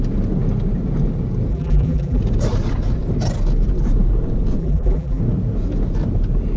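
Low, steady rumble of a 1990 Toyota Land Cruiser heard from inside the cab as it rolls slowly across a car park, with a few short knocks and rattles about two and a half seconds in.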